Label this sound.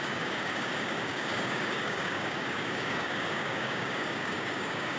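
background noise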